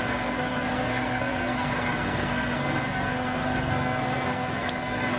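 High-speed countertop blender motor running at full speed, blending a fruit shake, with a steady whine.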